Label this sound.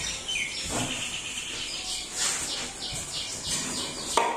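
bird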